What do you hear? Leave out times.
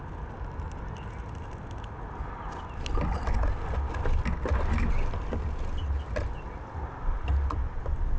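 Wind buffeting the microphone in irregular gusts over a steady outdoor background rumble, with scattered light clicks and taps.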